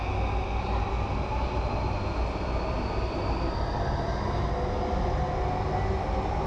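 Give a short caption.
Yamanote Line electric commuter train running, heard from inside the carriage: a steady rumble of wheels on rail, with electric motor whines that rise slowly in pitch as the train picks up speed.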